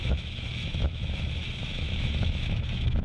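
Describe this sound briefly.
Nissan 240SX drifting through repeated 360-degree spins, heard from inside the cabin. The engine revs up and down while the rear tyres squeal in three long stretches.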